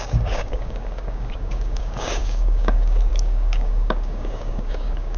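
Close-miked eating of soft cream cake: wet chewing and mouth sounds as spoonfuls are taken, with a few sharp light clicks scattered through.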